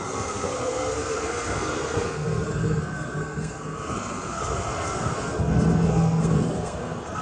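Engine and road noise of a moving vehicle heard from inside its cabin, a steady drone whose engine note swells for about a second around five and a half seconds in.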